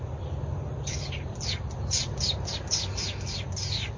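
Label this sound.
bird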